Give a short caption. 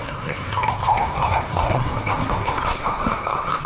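Peach wild ale being poured from a bottle into a stemmed glass: a faint, wavering pouring sound with small fizzing ticks as the head forms.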